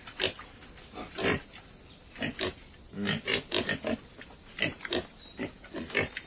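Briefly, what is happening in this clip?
Pigs grunting, many short grunts at uneven intervals.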